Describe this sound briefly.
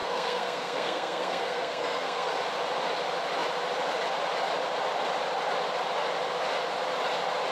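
Inside a KiHa 40 diesel railcar running at speed: the diesel engine's steady hum under the rumble of the wheels on the rails, with a rhythmic clickety-clack from the rail joints.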